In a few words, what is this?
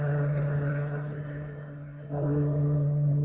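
bell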